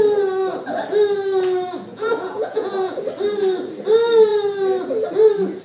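Baby laughing hard in a run of long, high squeals, one after another, each sliding down in pitch.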